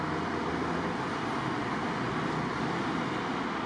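Steady road traffic noise: cars driving past on a city street.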